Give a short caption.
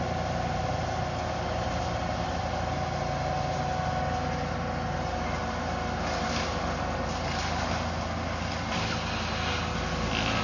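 Engine of the machine carrying the Alpha Wolf XP mulcher, running steadily.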